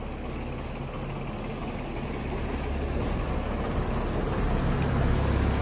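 A heavy road vehicle's engine running steadily with a low hum, gradually getting louder.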